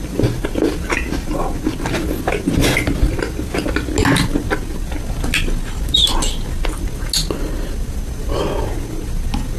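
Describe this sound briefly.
Crunching and chewing of crispy fried pork.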